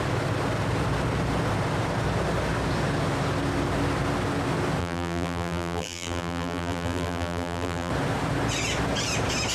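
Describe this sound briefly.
Steady low hum of a large motor yacht's engines as it cruises slowly past.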